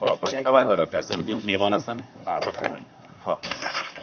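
Plates and cutlery clinking as dishes are handled and set out on a table, with a sharper clink near the end; men's voices talk over it.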